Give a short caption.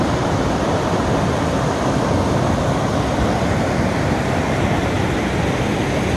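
Waterfall and mountain creek cascading over boulders.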